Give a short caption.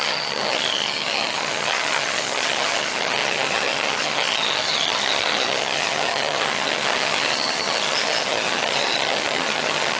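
N train subway cars running past at close range on the steel bridge tracks: a loud, steady rumble of wheels on rail with clickety-clack over the rail joints.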